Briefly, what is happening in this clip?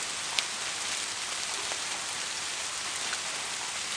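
Steady rain falling on a roof, an even hiss with scattered sharper drop taps.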